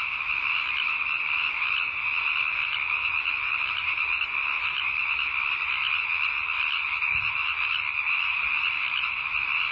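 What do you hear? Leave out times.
Steady night chorus of many frogs calling at once, their overlapping high trills blending into a continuous, unchanging wall of sound.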